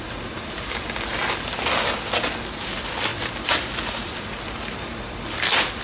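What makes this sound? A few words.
packaging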